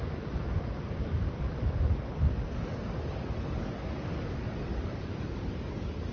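Steady hiss of rushing water tumbling over rocks in a stream's cascades, with a few louder low rumbles about one to two seconds in.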